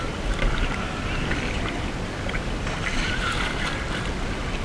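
Kayak paddling: the paddle blades dipping and water splashing and lapping against the plastic hull, steady with a few small splashes.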